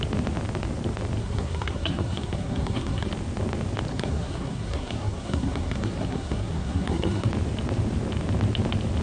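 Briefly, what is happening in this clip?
Open fire burning in a hearth.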